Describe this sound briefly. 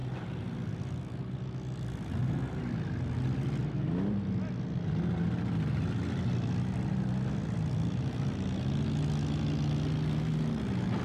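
Several demolition derby cars' engines running loud and revving repeatedly, the pitch rising and falling as they accelerate and back off.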